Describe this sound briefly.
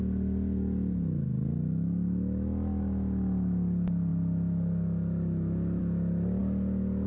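Polaris Sportsman 1000 ATV engine running at a steady note.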